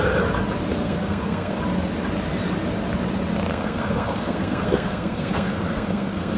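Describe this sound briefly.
Bodum Pebo glass vacuum coffee maker cooling off the heat: faint watery bubbling and hiss from the glass chambers.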